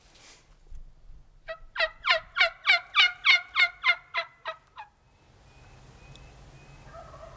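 A series of about a dozen loud turkey yelps, about three or four a second, lasting some three seconds. Each note drops slightly in pitch.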